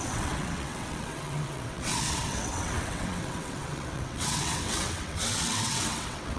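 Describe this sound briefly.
About six hissing blasts of compressed air at irregular intervals.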